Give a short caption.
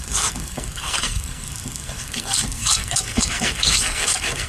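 Hand tools scraping and rubbing against wet cement in a metal mould while a cement masala kundi is shaped by hand.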